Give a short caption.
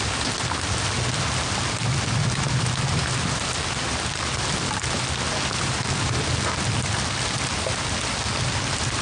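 Gentle rain falling steadily: a continuous even hiss with many scattered, sharper drop taps. A soft low rumble runs underneath and swells at times.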